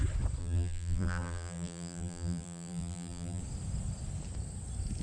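Outdoor ambience: insects chirping faintly over a low, uneven rumble on the microphone.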